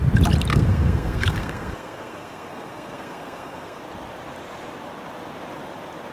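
Water sloshing and splashing as a plastic Garrett gold pan is worked in a shallow creek, with low rumbling, for about two seconds. After that there is only a faint steady hiss as the fine material is swirled gently in the pan.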